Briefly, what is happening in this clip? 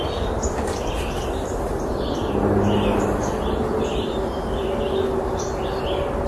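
Songbirds chirping and singing in the trees, many short calls through the whole stretch, over a steady low background hum.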